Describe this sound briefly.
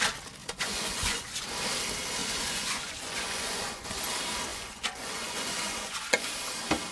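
A large pot of hot water hissing and bubbling as dry egg noodles are tipped into it from a metal plate, with scattered light taps and clatters.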